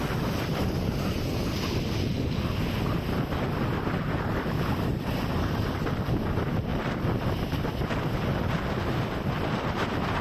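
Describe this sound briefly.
Steady, loud wind rush buffeting the microphone of a motorcycle riding at speed, with road and traffic noise beneath.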